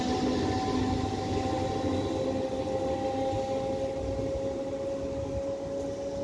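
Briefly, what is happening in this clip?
An electric multiple-unit train moving away. A few steady whining tones slide slightly lower in pitch over the rumble of the wheels, and the whole sound fades steadily as the train recedes.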